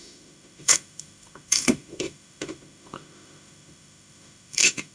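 Sharp metal clicks and taps of a small screwdriver working on a chainsaw carburetor as it is taken apart, scattered irregularly, with the loudest click near the end. A faint steady low hum runs underneath.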